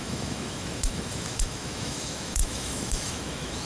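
Small neodymium-iron-boron (rare earth) disc magnets clicking as they jump together and snap into a cluster: four sharp clicks in two pairs, each pair about half a second apart.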